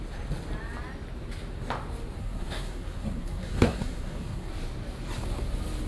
Aly., Ln., Sec., Heping E. Rd., Da’an Dist. - Walking in a small alley
Walking through the market, Walking in a small alley
Taipei City, Taiwan, July 2015